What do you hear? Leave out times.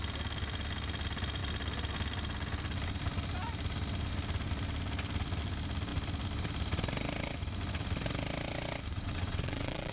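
Quad bike (ATV) engine running at low revs while the machine crawls along a rough, muddy trail.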